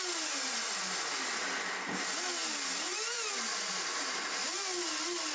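A small motor running with a loud, steady rushing hiss, its pitch sliding up and back down three times.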